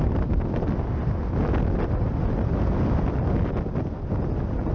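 Wind buffeting the microphone of a GoPro on a moving touring bicycle, a loud, steady rushing with uneven gusts.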